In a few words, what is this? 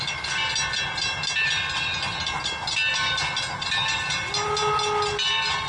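steam whistle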